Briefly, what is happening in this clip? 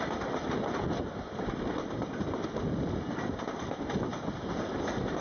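Passenger train coaches running along at speed, heard from an open window beside the carriage: a steady rumble and rush of wheels on rails, with many short clicks and clatters from the track.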